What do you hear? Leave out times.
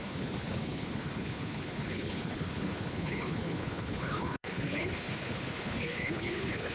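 Steady, dense rush of the American Falls at Niagara, heavy water pouring onto rocks below.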